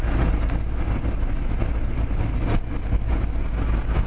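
Steady engine and road rumble inside the cab of a GAZelle light truck driving along.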